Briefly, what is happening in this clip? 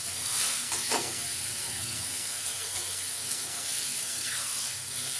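Boiled biulir (urad) dal sizzling steadily in hot mustard-oil tempering in a pan. A metal spatula stirs it, scraping the pan a few times.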